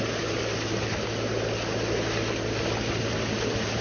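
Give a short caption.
Pontoon boat's outboard motor running with a steady low hum under loud rushing and splashing water from the wake along the pontoon tubes, with wind on the microphone. The water surges up between the tubes under the deck.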